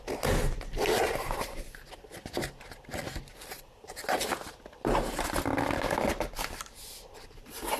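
Small cardboard mailer box handled on a wooden table: a few knocks and scrapes as it is turned over and its tuck-in lid is pulled open, then a longer rustle of cardboard about five seconds in.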